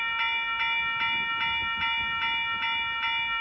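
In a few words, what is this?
crossing bell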